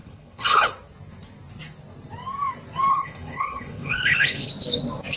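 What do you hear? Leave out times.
Animal calls.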